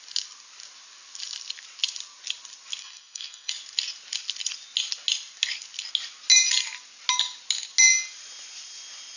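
Metal fork mashing a peeled banana in a glass bowl: a run of irregular clinks and taps of the fork against the glass, coming faster and louder as the mashing goes on, some of them ringing briefly. It stops abruptly about seven and a half seconds in.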